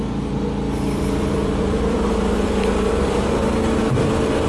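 Steady hum of running machinery with level tones and a low drone, growing slightly louder; a light knock about four seconds in.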